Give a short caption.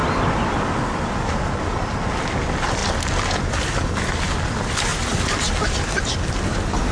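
Car driving slowly over a rough, potholed gravel road.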